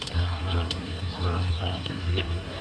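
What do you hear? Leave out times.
Chickens clucking, with chicks peeping: a rapid, continuous string of short, high, falling peeps over lower clucks.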